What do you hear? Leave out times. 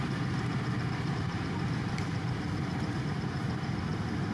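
Steady low rumble, like an engine idling.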